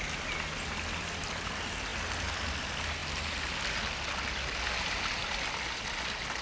Fontaine Honfleur
Fontaine intermédiaire entre les deux deux lavoirs Saint Léonard à Honfleur (Calvados)